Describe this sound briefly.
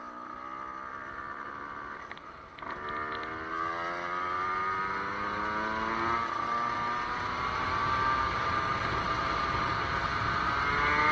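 Motorcycle engine heard from on the bike while riding. Its pitch climbs again and again with a drop between each climb, as it accelerates up through the gears.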